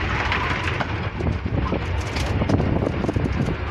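Miniature railway train running, its coach rattling and clattering along the track over a steady low rumble.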